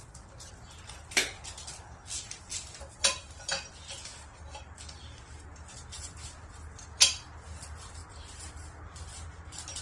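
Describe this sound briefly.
Metal hand tools clinking and tapping as they work on a motorcycle engine's exhaust fittings: scattered light clicks.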